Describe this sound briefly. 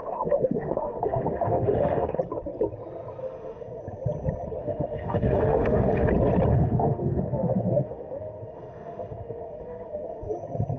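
Scuba diver breathing underwater through a regulator.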